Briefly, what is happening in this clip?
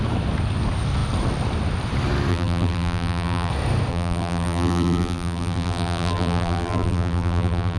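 Diesel bus engines running hard in traffic on a wet road: a steady deep engine drone with tyre hiss and wind buffeting the microphone.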